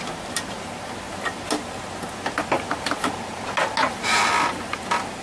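Light scattered clicks and taps of a small jumper being handled and pushed back onto its pins inside an opened Icom IC-R7100 receiver. The loudest pair of clicks comes about four seconds in, followed by a brief soft scrape.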